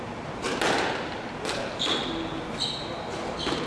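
Squash rally: a series of sharp cracks as the ball is struck by racquets and hits the walls, about one a second or faster, with short shoe squeaks on the wooden court floor and a hall-like echo.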